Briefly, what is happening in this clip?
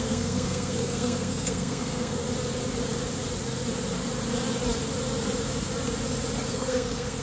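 A large swarm of honey bees buzzing steadily en masse, a low, even drone, as the swarm sits packed in an open hive box.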